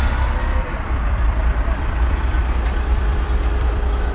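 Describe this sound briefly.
Crane truck's engine running with a steady low rumble.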